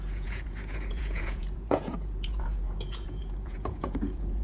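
Close-up eating and handling sounds: a person chewing cheese pizza, with small crackles and clicks as a paper napkin is handled over the cardboard pizza box. A sharper click comes about two seconds in, and a few more come near the end.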